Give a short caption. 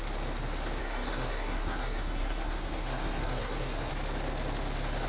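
Steady rain on a car's roof and windscreen, heard from inside the cabin over the low hum of the idling engine.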